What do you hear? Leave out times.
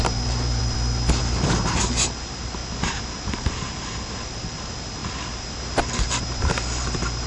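Handling noise from a camera being moved about in a towel.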